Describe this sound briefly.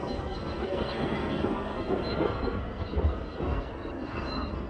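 Lava fountain from an erupting basaltic volcanic vent: a steady, deep churning rumble full of small irregular bursts as molten lava is flung up.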